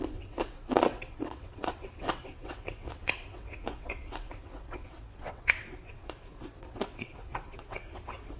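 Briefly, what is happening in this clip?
A person biting into and chewing a fried chicken drumstick, with many short, sharp crunchy clicks scattered throughout.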